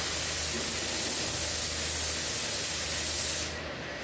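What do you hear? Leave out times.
Compressed-air paint spray gun hissing steadily as it sprays paint onto a car bumper.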